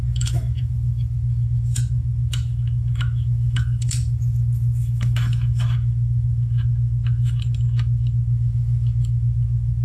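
Light metal clicks and taps as a hone holder is handled and fitted onto the guide rod of a KME knife sharpener, the sharpest click about four seconds in. A steady low hum runs underneath.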